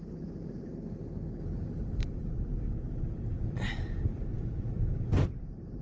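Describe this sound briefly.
A tractor engine running steadily with a low rumble, left on raised revs while stopped. A few sharp clicks cut through it.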